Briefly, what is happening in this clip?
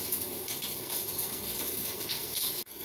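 A steel teaspoon stirring dry gram flour and ground spices in a small bowl, with a few light clicks of the spoon against the bowl, over a steady low drone in the background.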